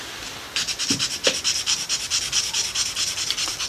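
Sandpaper rubbed by hand in quick, short back-and-forth strokes over a poured tin nose cap on a rifle's wooden forestock, about eight faint strokes a second, starting about a second in. It is being polished down to take out scratches and marks.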